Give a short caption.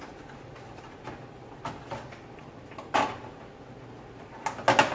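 Handling noise from reassembling an opened electric cooktop: a few separate sharp clicks and knocks as wiring and parts are pressed into place.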